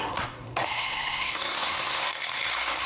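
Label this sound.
power drill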